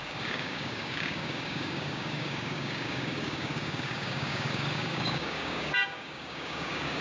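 Vehicles moving through floodwater on a flooded street, a low engine hum under a steady wash of water noise, with one short car horn toot about five and a half seconds in, the loudest sound.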